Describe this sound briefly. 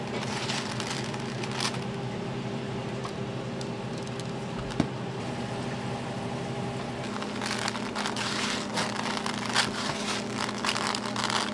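Dense, irregular crinkling and crackling handling noise over a steady low hum.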